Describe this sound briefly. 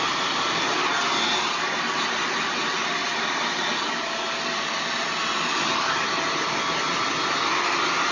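Handheld corded blow dryer running steadily, blowing air into the hair.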